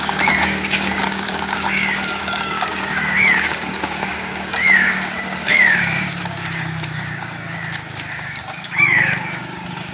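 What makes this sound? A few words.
crow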